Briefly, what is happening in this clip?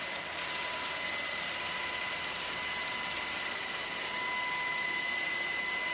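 Twin-turbine UH-60 Black Hawk helicopter hovering, heard from inside the cabin with the side door open: a loud, steady rush of rotor and engine noise with a steady high-pitched whine over it.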